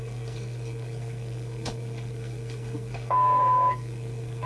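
Harrier CBX FM CB radio on the bench: the speaker sits muted under a steady low hum with a few faint clicks, then about three seconds in the squelch opens twice for about half a second at a time, letting through noise with a steady 1 kHz test tone from the signal generator. The weak test signal is right at the squelch threshold, so the squelch opens and closes.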